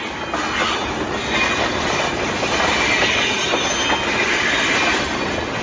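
Steady rushing noise of a train in motion, its wheels running on the rails, used as a white-noise track.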